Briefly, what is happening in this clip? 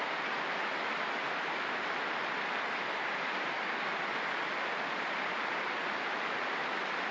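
Large football stadium crowd applauding steadily, a sustained minute's applause.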